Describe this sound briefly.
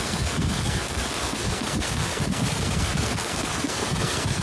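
Steady summer rain falling, an even hiss.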